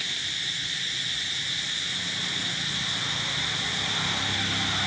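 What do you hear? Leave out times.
A steady, high-pitched insect drone from the woodland, swelling gradually louder.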